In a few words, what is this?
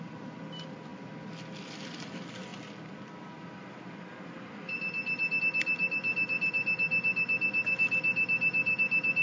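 laser machine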